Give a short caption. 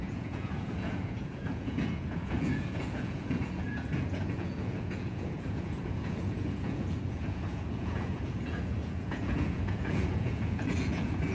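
Coal hopper cars of a freight train rolling past, a steady low rumble with wheels clicking and clacking over the rail joints.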